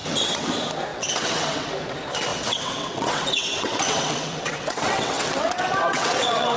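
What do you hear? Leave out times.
Badminton rally in a sports hall: sharp racket strikes on the shuttlecock, footsteps and brief high-pitched squeaks of court shoes on the hall floor, with voices in the background.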